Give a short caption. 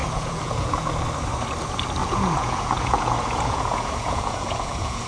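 Garden hose running, its spray splashing steadily onto a fish-cleaning table.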